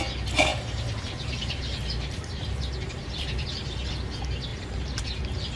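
Litter of young puppies nursing from their mother: many faint, short high squeaks and little clicks of suckling, with a couple of louder squeaks about half a second in.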